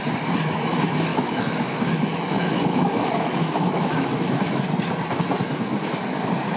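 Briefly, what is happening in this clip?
Freight train of bogie tank wagons passing close by: steady noise of steel wheels running on the rails, with scattered clicks as the wheels cross rail joints.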